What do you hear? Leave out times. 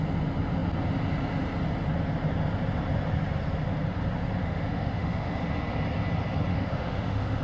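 Case IH 8230 Axial-Flow combine running steadily while harvesting, its engine and threshing machinery making a continuous drone.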